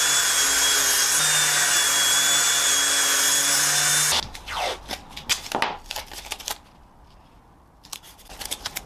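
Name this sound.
table saw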